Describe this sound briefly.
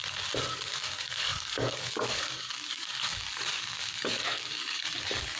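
Rice and egg sizzling in a nonstick wok over high heat as a wooden spatula stir-fries it.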